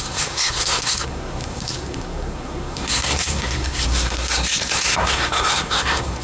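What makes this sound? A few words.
aluminium foil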